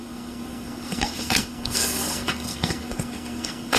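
Pokémon trading cards being handled and set down on a wooden tabletop: two sharp taps a little over a second in, a brief papery rustle around two seconds, and another tap near the end, over a faint steady hum.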